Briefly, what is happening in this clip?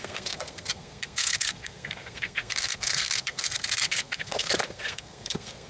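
Small clicks and clatter of 3D-printed plastic parts being handled, with screws rattled in a plastic organizer box.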